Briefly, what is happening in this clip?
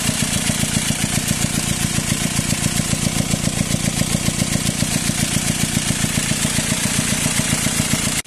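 Diesel car engine idling with a loud, rough, steady clatter, heard at the engine bay.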